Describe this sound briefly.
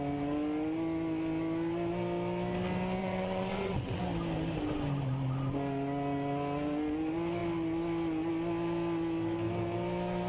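BMW Z4 M Coupe race car's straight-six engine heard from inside the cockpit at racing speed, pitch climbing through the gears and dropping sharply several times as the driver lifts and brakes for corners.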